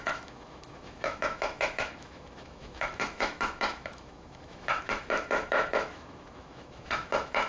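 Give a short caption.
A metal utensil smacking the rind of a half pomegranate held over a glass bowl, knocking the seeds out.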